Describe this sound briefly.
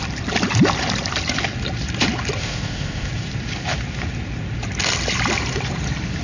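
Carp feeding on floating bread at the lake surface.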